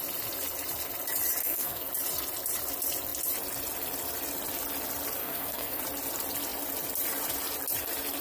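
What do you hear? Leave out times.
Chicken pieces frying in masala in a large wok: a steady sizzle with scattered crackles and pops.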